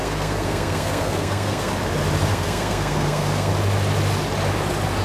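Boat motor running steadily at a low hum, under a constant wash of wind and water noise.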